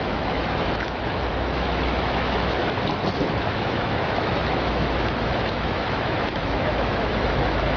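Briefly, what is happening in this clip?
The Merrimack River in flood, its fast brown water rushing steadily past, a continuous even hiss of moving water.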